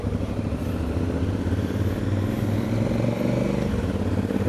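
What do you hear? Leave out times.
Motorcycle engine running under way, growing gradually louder with its pitch slowly rising as it gathers speed.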